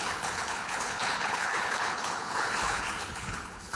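Audience applauding, a steady patter of hand claps.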